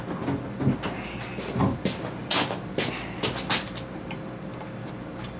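Sharp metal clicks and short scrapes as the water-pump impeller and its drive key are worked off the driveshaft of an outboard's lower unit, a handful of them between about one and a half and three and a half seconds in.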